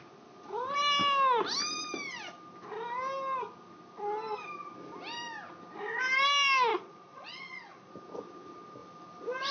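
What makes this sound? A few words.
kitten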